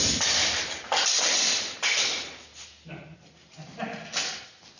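Longswords clashing in a fast sparring exchange: four loud, sharp hits in quick succession, with echo in the gym. A short voice-like exclamation follows, then one more sharp hit near the end.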